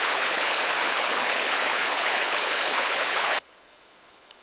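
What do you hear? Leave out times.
Rushing water of a bush stream or small waterfall.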